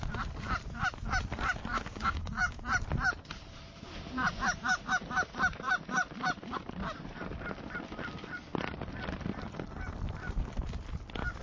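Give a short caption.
Canada goose honks and clucks in quick runs of short notes, repeated again and again, with a few sharp knocks among them.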